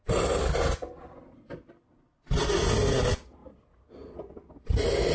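MIG welder laying three short tack welds on steel sheet metal: three bursts of arc crackle, each just under a second long, about two seconds apart.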